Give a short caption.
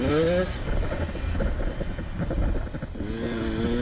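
85cc two-stroke motocross bike engine revving hard and backing off again and again, its pitch climbing and dropping with the throttle and gear changes.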